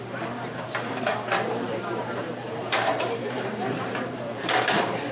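Indistinct background chatter of people in a busy bar room, with a few short, sharp clatters about one, two and a half and four and a half seconds in.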